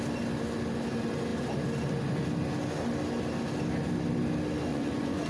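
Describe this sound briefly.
Inside a moving Volgabus 5270G2 city bus fuelled by liquefied natural gas: the engine runs with a steady drone of several held low tones, under steady road and tyre noise.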